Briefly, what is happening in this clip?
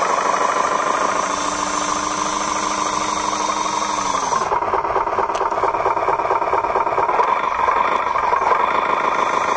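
Radio-controlled model dump truck running as its tipper bed raises to dump a mud load: a steady motor drone with a rapid, engine-like chugging that shifts in pitch a couple of times.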